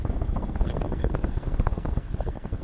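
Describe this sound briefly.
Wind buffeting the microphone over the running noise of a vehicle moving along a rough dirt track, with occasional light clicks and rattles.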